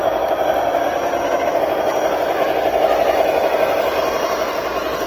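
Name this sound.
RC truck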